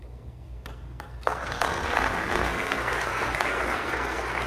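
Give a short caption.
Small audience applauding: a few scattered claps.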